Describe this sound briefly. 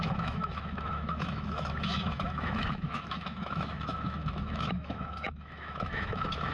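Steel plate armour and weapons clanking and knocking during a close-quarters armoured melee.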